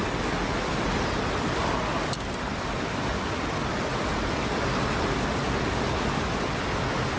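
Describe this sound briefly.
Water rushing over a river weir's rocky spillway, a loud, steady wash of noise.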